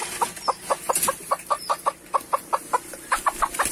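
Broody hen clucking in rapid short clucks, about four or five a second, as she is disturbed and handled on her nest. The clucks come a little quicker and louder near the end.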